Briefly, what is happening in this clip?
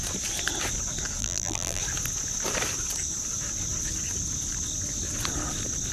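Steady high-pitched chorus of summer insects.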